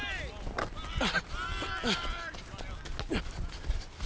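Distant shouted calls from players across an open football field, with a few sharp knocks and a low wind rumble on the microphone.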